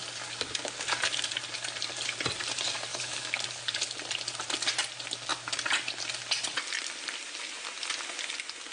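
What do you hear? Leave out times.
Eggs frying in oil in a nonstick skillet, sizzling with a dense crackle of small pops.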